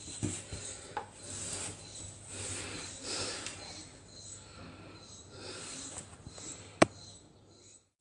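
Hands working soft brioche dough on a floured board: faint rubbing with a few light knocks, and one sharp click about six and a half seconds in.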